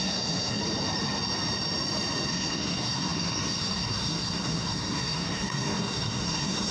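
Cicadas droning: a steady, high-pitched buzz that holds one even pitch, over a low steady rumble of noise.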